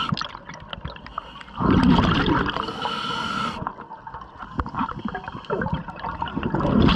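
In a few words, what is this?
scuba regulator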